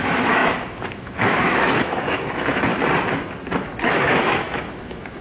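Packaging and wrapping paper rustling and crinkling in three bursts as a gift box is opened by hand.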